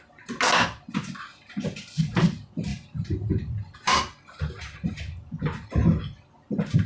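Irregular small knocks, clatters and rustles of dishes and utensils being handled in a kitchen, with two short, loud hissing scrapes about a second and a half and about four seconds in.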